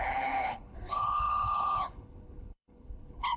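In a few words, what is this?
sheep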